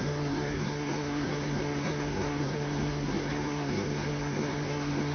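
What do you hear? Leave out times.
Self-service car wash machine's motor-driven pump running with a steady hum under a constant hiss of spray from the wash gun. The machine is in foam mode, with the foam still travelling down the 15-metre hose to the gun.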